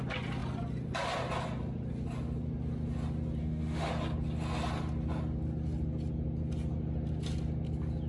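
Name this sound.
handsaw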